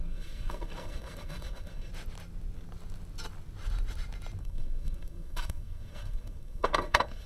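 A fork scraping and clicking against a cast iron frying pan, in a handful of short, separate scrapes with a small cluster near the end, over a steady low rumble.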